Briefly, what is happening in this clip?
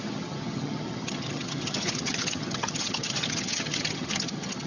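Crinkly plastic wrapping of a packaged pastry crackling as it is picked up from a display tray.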